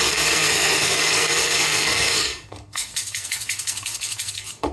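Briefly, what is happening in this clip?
Magic Bullet personal blender grinding whole coffee beans.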